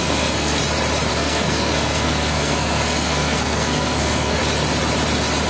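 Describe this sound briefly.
Asphalt mixing plant machinery running: a loud, steady mechanical drone with a strong low hum.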